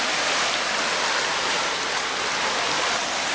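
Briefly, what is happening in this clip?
Shallow mountain stream running over rocks.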